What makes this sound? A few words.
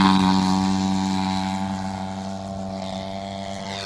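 model airplane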